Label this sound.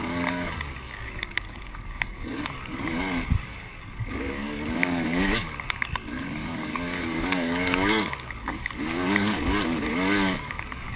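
dirt bike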